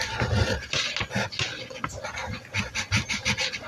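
Wooden pencil drawing on a paper card: faint, irregular scratching, with a few sharp ticks in the first two seconds.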